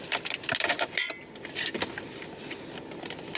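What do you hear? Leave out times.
Close-up eating sounds of a soft lemon poppy seed cookie: irregular small clicks and crackles of chewing and handling the cookie, scattered throughout.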